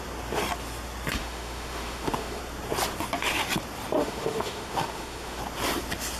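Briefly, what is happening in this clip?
2016-17 O-Pee-Chee hockey cards being handled and flipped one by one: soft slides of card stock with occasional sharp taps.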